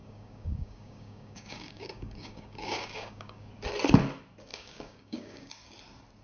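A metal baking tray being handled and shifted on a wooden counter: scraping and rustling with a few knocks, the loudest a thump about three and a half seconds in.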